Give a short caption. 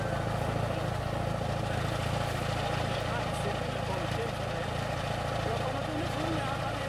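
Vintage tractor engine running steadily under load while it pulls a plough.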